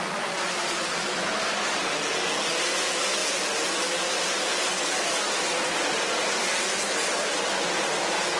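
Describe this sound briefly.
A pack of Formula 3 race cars' engines revving hard as they pass, several overlapping engine notes rising and falling without a break through a tight corner.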